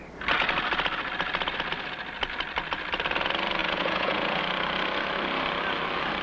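A small engine comes in abruptly about half a second in and runs steadily with a fast, even pulse.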